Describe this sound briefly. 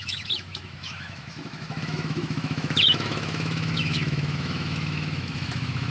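Budgerigars chirping: scattered short, sharp calls.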